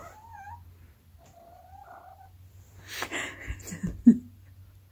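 Tabby kitten giving two drawn-out, wavering cries, about half a second in and again around two seconds in, annoyed at having the shirt pulled from under it. Fabric rustling follows, with a single thump a little after four seconds.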